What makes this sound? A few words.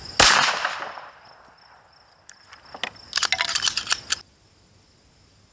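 pistol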